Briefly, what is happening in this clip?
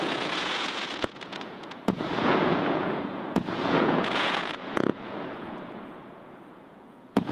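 Category 3 firework battery (Hirt & Co 'Orion') firing aerial shells one at a time.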